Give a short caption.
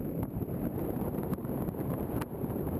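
Wind rushing over the onboard camera's microphone of an FPV model plane in flight: a loud, steady, low rumble with a faint, steady high-pitched whine over it.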